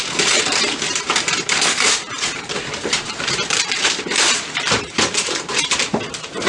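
Wrapping paper being torn and crumpled: a loud, dense, irregular run of crackles that starts abruptly.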